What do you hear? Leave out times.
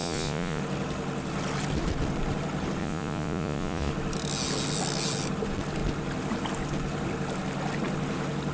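Outboard motor running steadily at trolling speed on a fishing boat, a low even hum.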